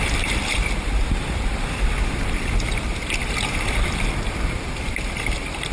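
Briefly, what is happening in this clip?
Sea kayak being paddled across choppy water: paddle blades dipping and water splashing and lapping against the hull, with wind noise on the microphone and a few sharp knocks.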